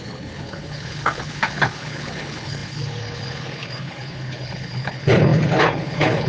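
A machine running with a steady low hum and a few sharp metallic clicks. About five seconds in, a louder, rougher noise sets in.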